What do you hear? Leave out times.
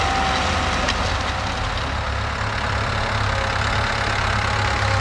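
Doe Triple D tractor's twin diesel engines running steadily under load while pulling a reversible plough, a deep rumble with a faint steady whine above it.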